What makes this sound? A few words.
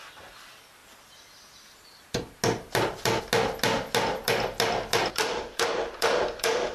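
hammer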